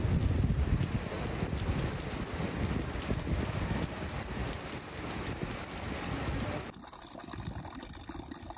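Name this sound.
rain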